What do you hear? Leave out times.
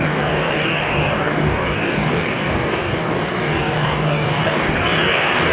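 Airbus A320's CFM56 jet engines running at low taxi thrust as the airliner turns to line up on the runway: a steady rushing hum with a faint low drone underneath.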